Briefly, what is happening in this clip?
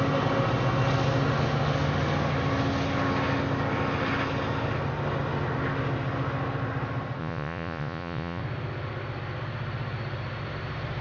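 Several diesel locomotives working hard up a steep grade, their engines running as a steady low drone under heavy load.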